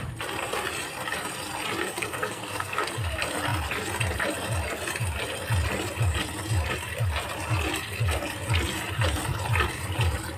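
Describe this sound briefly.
Cow being milked by hand.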